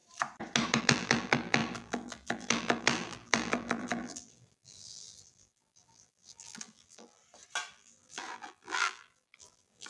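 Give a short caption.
Chef's knife chopping fresh parsley on a wooden cutting board.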